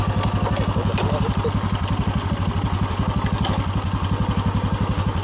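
Small engine idling with a rapid, even putter that holds steady throughout.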